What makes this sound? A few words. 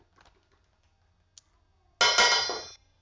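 metal bowl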